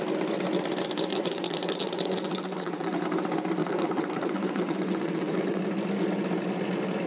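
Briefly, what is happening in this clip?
Pro Nitrous drag motorcycle engines at the starting line.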